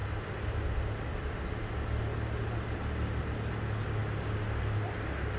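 A vehicle engine idling: a steady low hum over outdoor background noise.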